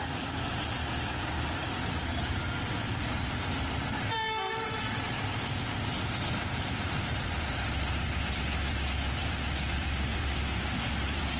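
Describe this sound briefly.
ZCU-30 diesel-electric locomotive running as it hauls a passenger train past.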